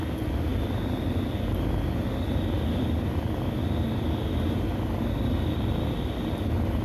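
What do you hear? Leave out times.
Cat purring.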